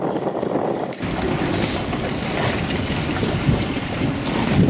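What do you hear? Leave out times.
Strong wind gusting across the microphone, with the rush of wind-driven water around moored boats.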